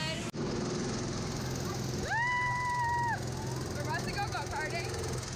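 Go-kart's small engine running steadily at a constant drone. A rider's high whoop, held level for about a second, sounds about two seconds in, with bits of voice after it.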